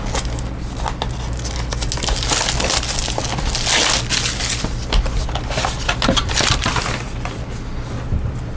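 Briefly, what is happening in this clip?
Foil trading-card packs being torn open and crinkled by hand, with a cardboard box being handled, in irregular bursts of crackling.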